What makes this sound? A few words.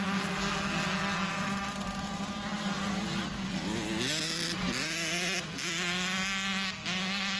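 motocross bike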